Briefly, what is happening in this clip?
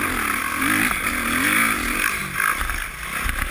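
Dirt bike engines revving up and easing off over and over as the bikes ride through snow.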